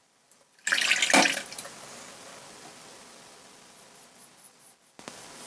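A brief splash of water with one sharp knock about a second in, fading out. Near the end, the faint scrape of a double-edge safety razor's strokes over lathered stubble.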